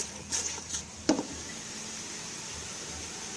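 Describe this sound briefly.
Fish and curry paste cooking in an aluminium pot over low heat: a steady soft hiss.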